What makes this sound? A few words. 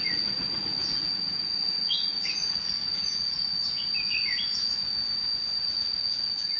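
bird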